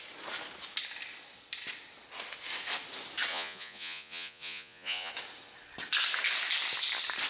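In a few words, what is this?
spray paint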